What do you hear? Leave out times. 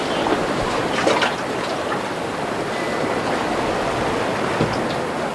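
Rough, choppy sea water rushing and churning as a steady wash, with a few louder splashes breaking through.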